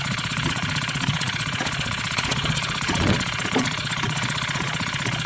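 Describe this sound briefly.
Doll dual-boiler toy steam engine (model 338/1) running steadily under steam, driving a belt-driven tin accessory, making an even mechanical running noise with a low steady hum.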